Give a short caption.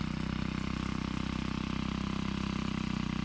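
Engine running steadily.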